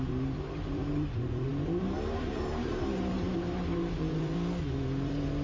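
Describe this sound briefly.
Off-road Jeep engine revving under throttle, the pitch climbing and dropping several times as the revs go up and down.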